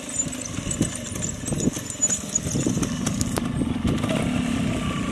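Classic trials motorcycle engine running, getting gradually louder.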